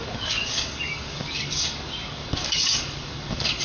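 Trampoline springs squeaking and clinking faintly and irregularly as a child bounces on the mat, with a soft knock about two and a half seconds in.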